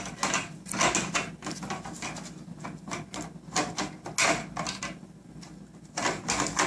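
Irregular plastic clicks, taps and rustling as a Ubiquiti Rocket M365 radio is handled and fitted onto the mount of an omni antenna, with one sharper click about halfway through.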